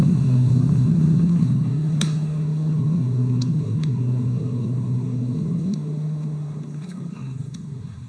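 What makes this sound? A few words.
engine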